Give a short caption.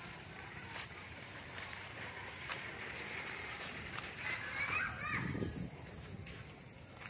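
Insects trilling in a steady, unbroken high-pitched drone.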